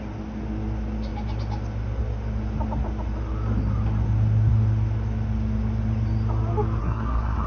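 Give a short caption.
Young chickens clucking softly, with short clusters of ticks, over a steady low hum.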